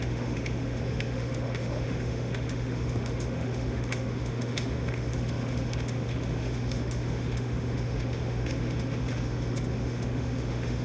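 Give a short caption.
Cat eating wet food from a ceramic dish: small, irregular licking and chewing clicks over a steady low hum.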